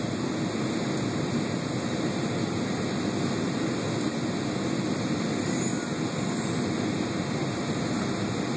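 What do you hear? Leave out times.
Jet airliner cabin noise during descent: a steady, even rush of engines and airflow heard inside the cabin.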